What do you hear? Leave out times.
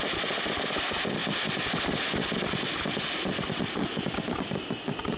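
Aerial fireworks finale: many shells bursting in rapid succession, a dense unbroken barrage of bangs and crackling.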